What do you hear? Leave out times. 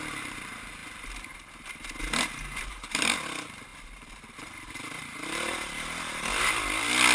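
Off-road motorcycle engine running, revving up and falling back again and again as the rider works the throttle along a trail, with occasional knocks and rattles from the bike over rough ground.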